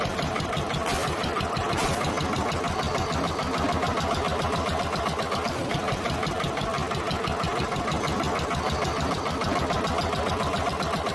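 Tractor engine running with a steady, rapid chug that cuts in suddenly at the start.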